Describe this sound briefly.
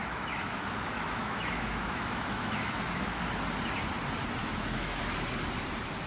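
City road traffic: a steady rumble of passing vehicles.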